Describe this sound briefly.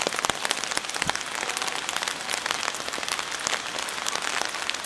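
Steady rain falling, with a dense patter of individual drops.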